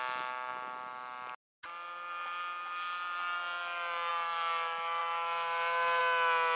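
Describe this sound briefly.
Radio-controlled model airplane's engine droning overhead, its pitch slowly rising and falling as the plane flies and the throttle changes.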